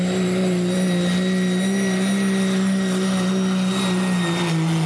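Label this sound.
pickup truck engine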